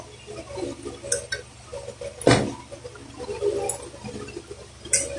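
Small clicks and taps of parts being handled and fitted on a Daisy Power Line 1200 air pistol, with one sharp, loud click about halfway through and another click near the end.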